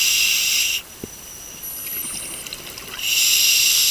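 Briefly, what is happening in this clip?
Scuba diver breathing underwater through a regulator.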